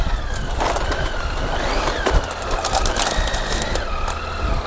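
Triumph Tiger 800's three-cylinder engine heard from the rider's seat while riding a rough dirt trail. Its pitch rises and falls with the throttle, over a low rumble. Scattered sharp clicks and knocks come from the rough ground, thickest around the middle.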